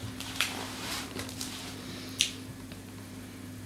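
Close-up eating sounds of people chewing crumbly kahk cookies: soft wet chewing with two sharp clicks, one about half a second in and one about two and a half seconds in, over a faint steady hum.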